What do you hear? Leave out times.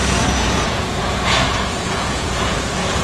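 Steam locomotive N&W 611 standing with a steady low rumble and hiss.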